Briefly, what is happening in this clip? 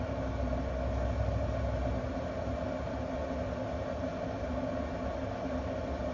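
Pellet grill's combustion fan running with a steady mechanical hum.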